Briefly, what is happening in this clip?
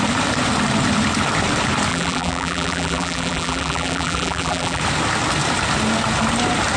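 Steady trickling, running water in a swimming pool, with a faint low hum underneath.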